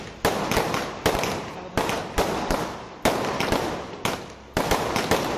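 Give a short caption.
Multi-shot aerial firework cake firing air-burst shells in quick succession.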